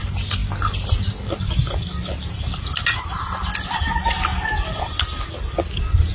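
A person eating: chewing with sharp mouth smacks and clicks, the loudest about two and a half seconds in, over a steady low hum, with faint animal calls in the middle.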